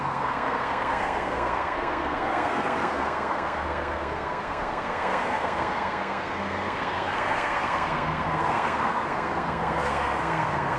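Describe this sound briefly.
Street traffic: motor vehicles running and passing by, a steady wash of road noise with engine tones that rise and fall as they pass.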